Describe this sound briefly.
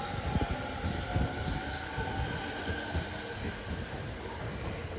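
JR East E231-1000 series electric train pulling away: its inverter and traction motors whine in several tones that rise in pitch as it speeds up, over a growing rumble of wheels on rail.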